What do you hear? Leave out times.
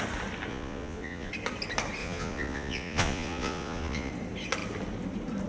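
Badminton rally.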